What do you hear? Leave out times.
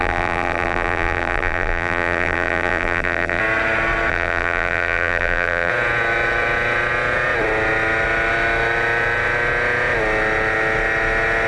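Yamaha YZF-R6 sport bike's 600 cc inline-four under race load, heard onboard.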